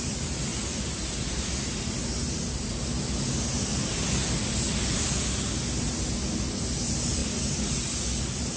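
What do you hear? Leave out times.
HVLP gravity-feed spray gun hissing steadily as it lays paint onto a steel truck tailgate in passes, over a steady low rumble.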